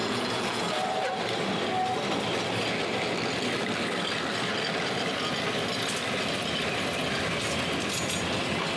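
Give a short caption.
Two-car electric street tram rolling past close by on its rails, its steel wheels clattering over the track.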